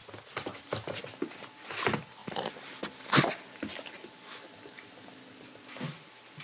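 Boston terrier moving about and making small noises, with scattered short knocks and scuffs; the loudest knock comes about three seconds in.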